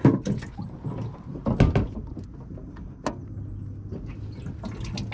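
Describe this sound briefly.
Water splashing and dripping.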